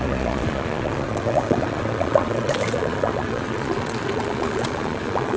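Air bubbling up through water in a plastic tub from an aquarium air line: a steady run of many small bubbles over a low, steady hum.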